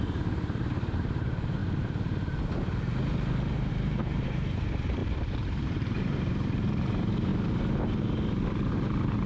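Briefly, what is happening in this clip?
Honda motorcycle engine running steadily as it is ridden at an even cruising speed, heard from the rider's seat.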